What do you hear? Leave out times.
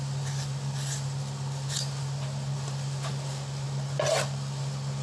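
Kitchen knife peeling a chayote: a dozen or so short, sharp scrapes and taps of the blade at irregular intervals, over a steady low hum.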